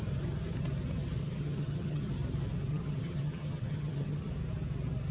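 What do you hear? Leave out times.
A motor vehicle's engine running steadily as a low hum that slowly fades, with a thin steady high-pitched tone above it.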